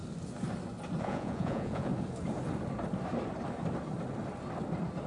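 Small saddle-tank steam locomotive moving off along the track, its running noise and rail clatter growing louder about a second in.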